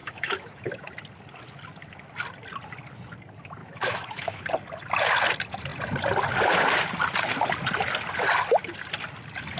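Seawater lapping and splashing against the hull and outrigger float of a small outrigger boat, quiet at first, then a run of louder, irregular splashes from about three and a half seconds in.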